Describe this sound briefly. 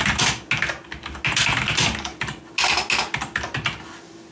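Typing on a computer keyboard: fast runs of key clicks in four or so bursts, with short pauses between them.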